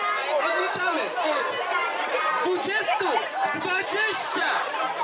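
Crowd chatter: many voices talking over one another at once, a steady dense babble.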